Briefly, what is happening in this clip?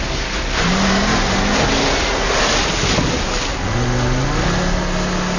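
Car engine accelerating hard.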